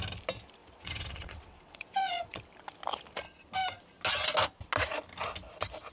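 Cooking and handling sounds: a string of knocks as a knife and an aluminium mess tin are set down on a wooden cutting board, then a louder scraping rush about halfway through as simmered fish in sauce is tipped from a metal pan onto rice. A short high call cuts in once, about two seconds in.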